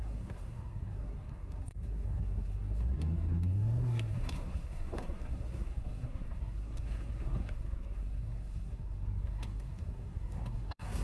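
Ram Power Wagon's Hemi V8 running at crawling speed, heard from inside the cab as a steady low rumble. The engine rises briefly in pitch about three and a half seconds in, then settles back.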